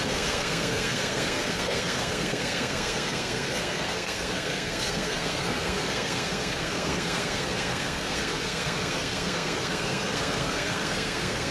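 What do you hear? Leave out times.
Heavy rain and hail falling hard in a violent storm: a dense, steady rush with scattered sharp hits.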